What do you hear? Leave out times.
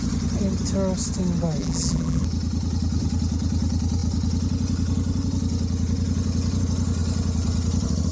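Royal Enfield Continental GT 650's parallel-twin engine running at low speed, recorded from on the bike.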